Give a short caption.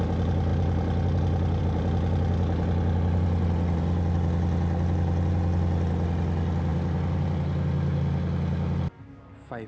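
2016 Audi RS7's twin-turbo 4.0-litre V8 being started.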